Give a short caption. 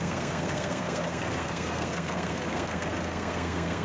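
Kubota DC-93 rice combine harvester's diesel engine running steadily under load while the machine cuts rice, a constant low hum over the rattle of the working machinery.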